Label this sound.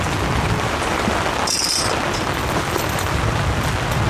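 hand saw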